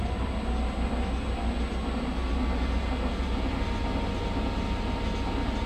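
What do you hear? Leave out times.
Grizzly G0752Z 10x22 metal lathe with its spindle running and the chuck spinning: a steady mechanical run with a faint whine.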